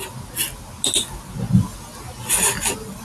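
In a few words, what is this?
mouse click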